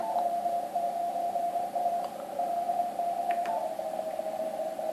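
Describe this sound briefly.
Morse code (CW) signal heard through a Yaesu FTdx1200 HF transceiver on the 80 m band, a keyed tone over band hiss. Its pitch shifts in steps as the receiver is tuned onto the signal.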